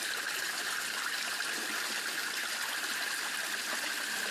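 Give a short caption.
Steady trickle of running water in a garden pond, with a handful of short, sharp splashes of carp taking floating food pellets at the surface.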